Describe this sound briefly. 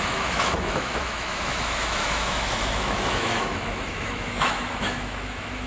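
Streetcar pulling away down its street track.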